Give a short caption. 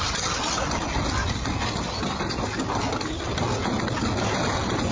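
Double-shaft scrap shredder's toothed cutter shafts biting into and tearing thick rusty steel plate: a loud, steady machine drone with constant crunching and cracking of metal.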